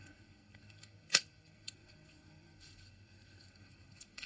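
Light clicks and ticks of a multimeter's plastic housing and circuit board being handled and worked loose by hand. There is one sharper click about one and a half seconds in and a few fainter ticks later.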